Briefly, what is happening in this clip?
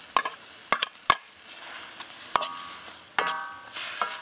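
Metal ladle knocking and scraping against a metal wok during stir-frying, each knock ringing briefly, over the steady sizzle of food frying in hot oil.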